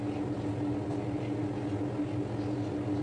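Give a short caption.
Kitchen range hood exhaust fan running with a steady, even hum and one strong steady tone.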